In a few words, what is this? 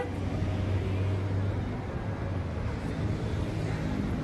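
vehicle horn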